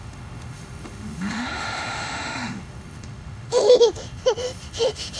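A cow moos once, one long call of about a second and a half that rises and then falls in pitch. From about three and a half seconds in, a toddler squeals and babbles excitedly.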